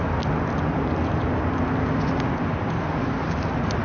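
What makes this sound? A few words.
ambient noise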